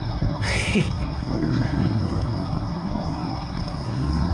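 Magnet-fishing rope being hauled up hand over hand across a concrete bridge parapet, with a brief scrape about a second in. A steady high-pitched insect drone and a low rumble run underneath.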